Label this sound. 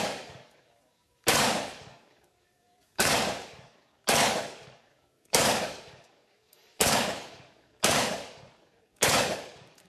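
rifle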